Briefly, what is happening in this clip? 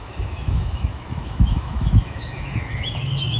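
Small birds chirping now and then over a low wind rumble on the microphone.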